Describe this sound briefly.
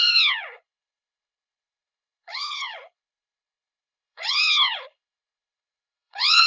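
A kitten meowing over and over.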